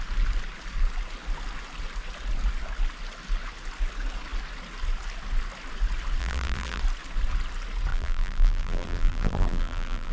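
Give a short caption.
A steady, soft rushing hiss with no footsteps for most of the stretch.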